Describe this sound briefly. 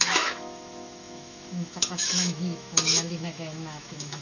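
Metal ladle stirring and scraping bean sprouts and vegetables in a steel wok, with several sharp clinks of the ladle against the pan.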